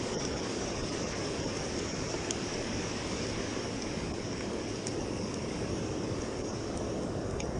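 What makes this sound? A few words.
ocean waves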